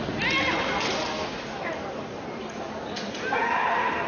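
Raised, shout-like voices echoing in a large gymnasium hall: a knock right at the start, then one loud voice about half a second in and another near the end, over a steady hubbub.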